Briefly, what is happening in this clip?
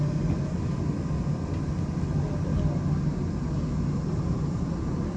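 Seoul Subway Line 7 train running out of an elevated station, heard from inside the passenger car: a steady low rumble of wheels and running gear on the track.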